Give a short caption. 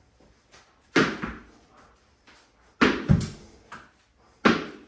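A tennis ball bouncing on a concrete floor, each impact sharp and echoing in a bare garage.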